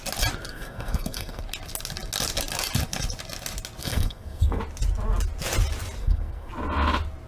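Paper rustling and tearing as a pack of Upper Deck hockey cards is opened and the cards are pulled out and shuffled: a scatter of soft, short crinkles and scrapes.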